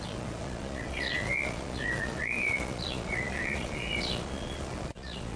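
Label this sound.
bird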